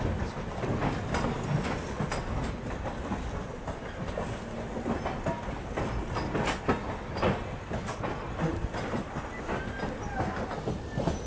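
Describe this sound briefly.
Passenger train coach running over the yard tracks.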